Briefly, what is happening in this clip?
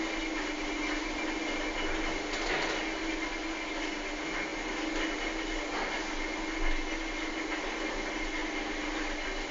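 Thyssen-De Reus elevator car descending.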